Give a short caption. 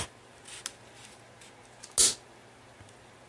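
Scattered sharp clicks and crackles from a glossy photo print being held and bent by hand over a candle flame.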